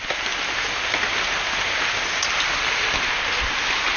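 Steady, faint outdoor hiss with a few soft ticks, louder at the very start and settling within about a second and a half.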